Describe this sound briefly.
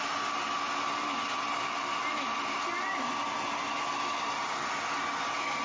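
Hand-held hair dryer running steadily, a continuous rush of blown air with a steady whine over it.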